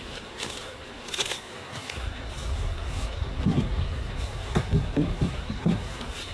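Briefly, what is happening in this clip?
Wood being chopped.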